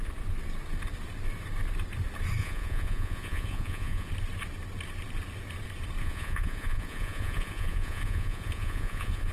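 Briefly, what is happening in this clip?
Mountain bike ridden fast over a rough dirt trail: wind buffeting the microphone over a steady low rumble, with irregular knocks and rattles as the bike goes over bumps and roots.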